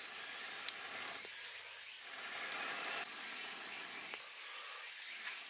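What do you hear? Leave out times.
Insects trilling steadily, a thin high tone that breaks off and resumes, with some light rustling and a couple of sharp clicks.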